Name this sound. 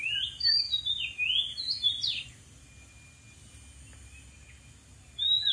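magpie-robin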